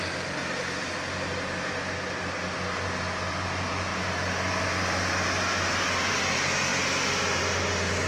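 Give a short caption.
Diesel engines of heavily loaded sugarcane trucks pulling hard up a steep bend, a steady, continuous engine drone.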